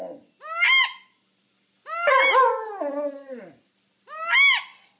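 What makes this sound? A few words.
dog howl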